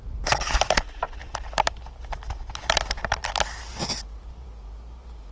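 Plastic chicken-wire mesh crackling and scraping against a rubber tyre as it is pulled and worked into place: a dense run of sharp clicks and crackles that stops about four seconds in.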